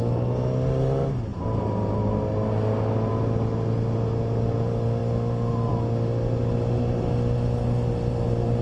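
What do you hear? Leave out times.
Yamaha motorcycle engine heard from the rider's seat while riding.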